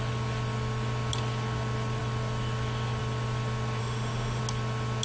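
Steady low electrical hum, with three faint clicks of a computer mouse: one about a second in and two near the end.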